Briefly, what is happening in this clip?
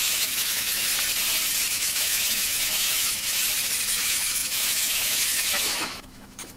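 Angle grinder with a flap disc grinding a welded metal sculpture piece: a steady hiss of abrasive on metal.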